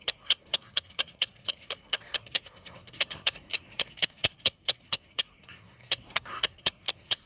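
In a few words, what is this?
ticking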